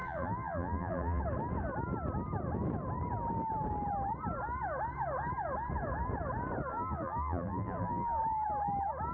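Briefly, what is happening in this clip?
Emergency-vehicle sirens sounding together.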